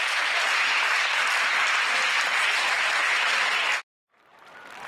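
Audience applauding, a dense steady clapping that cuts off abruptly about four seconds in; after a moment of silence the applause fades back in.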